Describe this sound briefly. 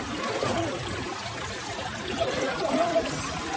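Shallow creek water trickling and burbling over rocks, a steady wavering babble.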